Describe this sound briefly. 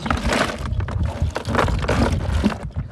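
Hands digging and scooping in wet mud and shallow muddy water, squelching and splashing in irregular bursts.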